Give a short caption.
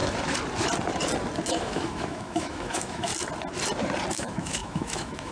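Hatchet scraping and chopping at the lower end of a log being debarked: irregular sharp knocks and scrapes, faint and unevenly spaced.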